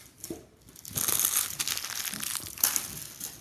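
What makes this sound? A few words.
plastic wrapper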